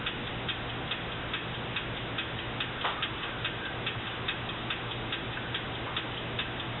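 A clock ticking steadily, a little over two ticks a second, with a faint steady low hum underneath.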